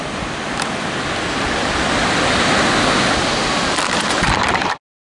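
Ocean surf washing onto a sandy beach, a steady rush that swells slightly, with a sharp click about half a second in and a flurry of crackling knocks near the end before it cuts off suddenly.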